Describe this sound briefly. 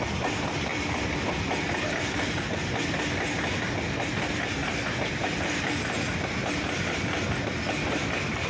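Goods train of open-top freight wagons rolling past close by: the steady rumble and clatter of the wagon wheels on the track.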